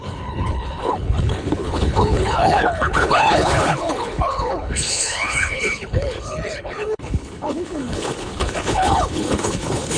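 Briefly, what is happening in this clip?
Children's voices shouting and calling out across a sledding hill.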